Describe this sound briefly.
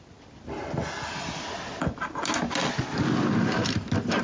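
Plastic Lego pieces of a Republic Fighter Tank set clicking and rattling as they are handled on a tabletop.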